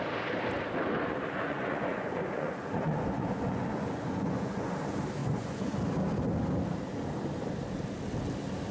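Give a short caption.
Thunderstorm with steady rain splattering on wet pavement. Thunder rumbles early on and fades.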